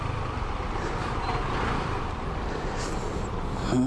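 Riding noise from a Yamaha scooter moving slowly through city traffic: a steady rumble of the engine, road and surrounding vehicles. A short wavering tone comes in just before the end.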